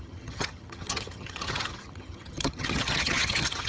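Food packaging crinkling as it is handled: a few short crackles, then a denser, louder stretch of crinkling lasting about a second in the second half.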